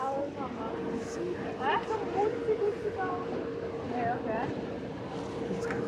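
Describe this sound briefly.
A boat's motor running under way, a steady hum with a thin held tone over the rush of water, with indistinct voices of nearby passengers.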